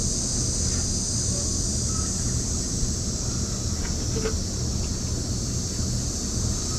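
A steady, high insect drone, with a constant low rumble underneath and a few faint short chirps.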